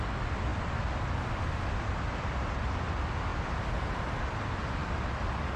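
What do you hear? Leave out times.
Steady rushing of fast floodwater in a rain-swollen concrete river channel, with a low rumble beneath it.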